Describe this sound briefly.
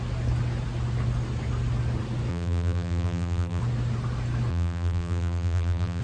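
Heavy rain falling steadily, an even hiss with a steady low hum underneath. No thunder.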